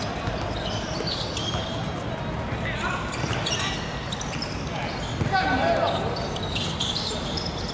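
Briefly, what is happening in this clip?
Football players' shouts and calls on an outdoor hard-court pitch, with scattered thuds of the ball being kicked and bouncing on the hard surface.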